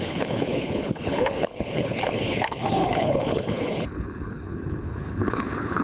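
Ice hockey skates scraping and carving on rink ice, with sticks and puck clacking in sharp knocks every second or so, heard close up from a camera worn by the goalie.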